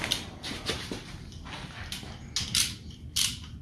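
Hand ratchet and socket being handled and set on a bolt: a series of short, sharp metallic clicks at irregular spacing.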